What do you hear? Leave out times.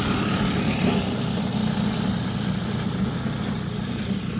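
Vintage petrol cylinder lawnmower engine running steadily as it mows, fading as the mower moves away and growing louder again as it comes back.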